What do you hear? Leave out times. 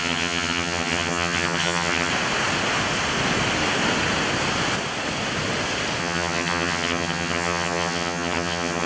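Strong ocean surf breaking and washing onto the shore: a continuous rushing hiss that slowly swells and eases.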